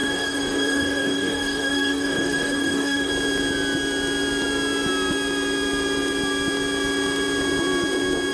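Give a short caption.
Steady hum and whine of the Cessna 150's cabin sound picked up through the headset intercom during landing, with several unchanging tones.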